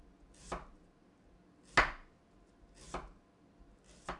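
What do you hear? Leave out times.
Chef's knife rough-slicing a white onion on a wooden cutting board.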